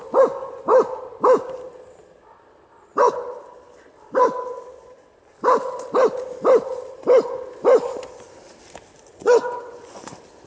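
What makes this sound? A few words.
dog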